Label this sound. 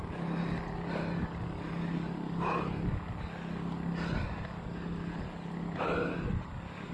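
motor vehicle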